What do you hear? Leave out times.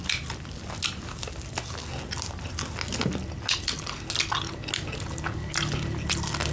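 Crunchy battered fried chicken and fried vegetables being bitten and chewed by two people, a steady run of sharp, irregular crackles and crunches.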